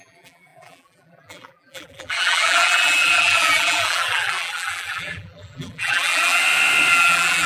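Corded electric drill boring into a plastered masonry wall through a dish-antenna bracket's mounting holes, in two runs of about three and two seconds, its motor pitch wavering as it works. A rough rumbling noise follows near the end.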